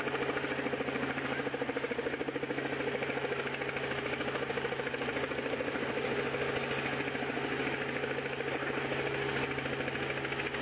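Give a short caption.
Light helicopter running on the ground before lift-off, its engine and turning main rotor making a loud, steady throbbing.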